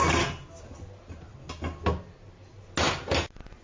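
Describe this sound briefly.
A stainless steel pot and a glass bowl being handled and set down on a glass cooktop: a string of about ten sharp metallic clanks and clinks.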